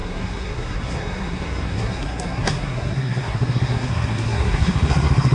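Tractor engine running steadily, driving two belt-driven centrifugal water pumps through a PTO shaft. It grows louder about halfway through.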